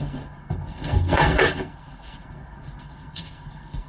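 A cardboard trading-card box being handled on a tabletop, with a folding knife held in the same hand: scattered rustles and knocks, the loudest a pair of sharp knocks about one and a half seconds in, and a short sharp click near the end.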